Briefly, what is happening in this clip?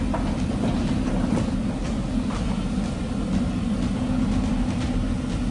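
Hyundai crawler excavator's diesel engine running steadily while digging, a continuous low rumble.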